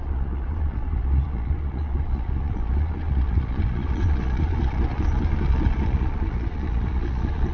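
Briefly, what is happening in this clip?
LDH diesel-hydraulic shunting locomotive running under load with a train of LPG tank wagons, its engine rumble growing louder as it approaches and passes.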